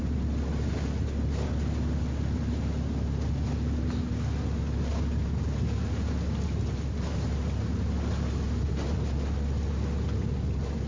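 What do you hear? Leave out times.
Outrigger fishing boat's engine running steadily, with wind noise on the microphone and sea water washing around the hull.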